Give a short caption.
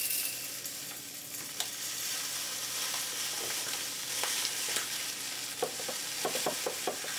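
Dry cereal flakes pouring into a glass jar.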